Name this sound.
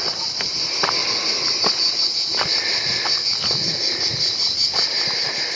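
footsteps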